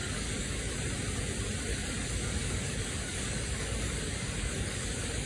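A large waterfall rushing steadily, a loud, even sound of falling water with a deep low end.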